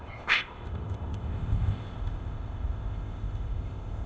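Stray cats in a standoff: a cat's low, drawn-out yowl tails off, then one short, loud spit about half a second in, over a steady low rumble of traffic.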